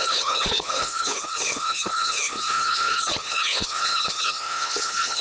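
Makita angle grinder with a wood-carving disc hollowing the bowl of an ash spoon: a high, steady motor whine that sags in pitch each time the disc bites into the wood and climbs back as it is eased off, happening several times, with scattered sharp ticks.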